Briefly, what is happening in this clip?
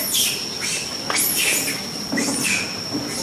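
A steady, high-pitched insect whine, as from crickets or cicadas, runs without a break.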